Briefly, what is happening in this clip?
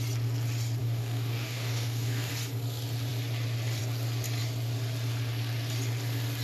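A metal spatula stirring and scraping potatoes coated in poppy-seed paste in a wok, with a light sizzle of frying, over a steady low hum.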